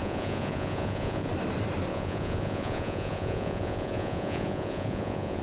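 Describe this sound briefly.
Freight train of autorack cars rolling across a steel girder bridge, its wheels clacking over the rail joints under a steady rumble.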